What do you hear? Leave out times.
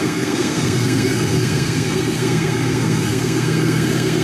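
Farm tractor running steadily at a distance while pulling a rotary mower through pasture grass.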